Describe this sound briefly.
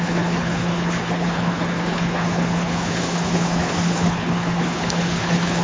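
A Kawasaki light-rail streetcar standing at a tunnel portal, giving off a steady low electric hum.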